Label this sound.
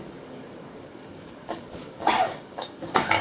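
spoon and wok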